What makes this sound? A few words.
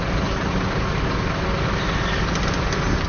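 dump truck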